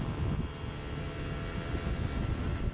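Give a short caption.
The small two-stroke engine of a 1969 Solex 3800 moped, 49.9 cc, running steadily while riding at cruising speed. Wind rumbles on the microphone throughout.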